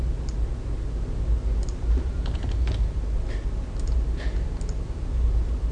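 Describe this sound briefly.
Scattered computer mouse clicks and keystrokes.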